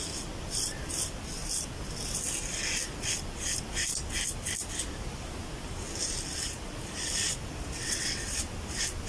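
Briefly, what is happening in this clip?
Yuma closed-comb double-edge safety razor with a Derby Ursa blade cutting four-day stubble through lather.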